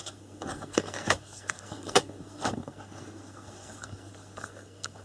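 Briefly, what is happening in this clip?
Hands handling a small plastic RC truck, the Maverick Atom 1/18: irregular clicks, taps and rustles of plastic as the body shell is taken off and the chassis wiring is handled.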